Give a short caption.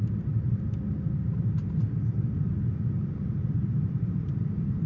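Steady, loud low rumble of an airliner in flight, heard inside the cabin: engine and airflow noise that holds even throughout.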